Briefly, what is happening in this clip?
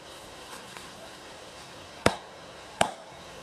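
Fiberglass-handled hand hatchet chopping and splitting small logs on a wooden stump chopping block: about a dozen sharp knocks of blade and wood at uneven intervals.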